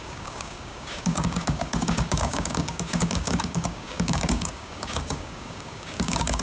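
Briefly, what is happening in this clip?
Typing on a computer keyboard.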